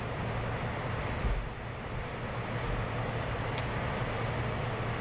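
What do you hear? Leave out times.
Rooftop air-conditioning equipment running: a steady mechanical rush with a constant low hum.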